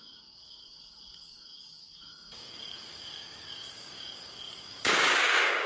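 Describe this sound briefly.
Insects calling steadily in the background, one with a rapid pulsing chirp.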